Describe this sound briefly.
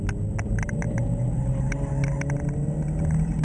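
Subaru BRZ's 2.0-litre flat-four engine heard from inside the cabin, revving up and dropping back again and again as the car is driven hard, accelerating and lifting between corners.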